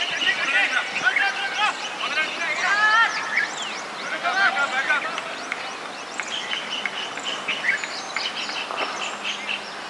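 Outdoor ambience of birds chirping and calling, with faint distant voices; the calls thin out after about six seconds into a quicker, fainter high chatter.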